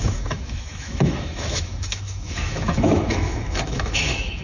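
A few sharp knocks and light clicks of hands handling parts around a car's exposed hybrid battery pack; the loudest knock comes about a second in.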